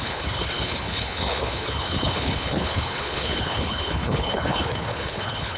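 Sport-fishing boat's engines running steadily under way, with wind and rushing water over the drone and a few dull thumps about two and a half and four seconds in.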